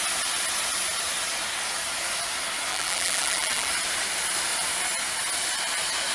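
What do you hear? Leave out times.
FS 740 steam locomotive blowing off steam.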